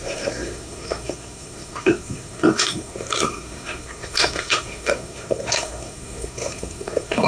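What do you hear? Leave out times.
Close-miked eating of spicy cold naengmyeon noodles: soft chewing and mouth clicks throughout.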